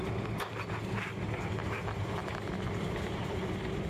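Cabin noise of a Boeing 767-300ER rolling along the runway just after landing: a loud, steady rumble of wheels and engines, with a run of rattles and knocks in the first two seconds or so.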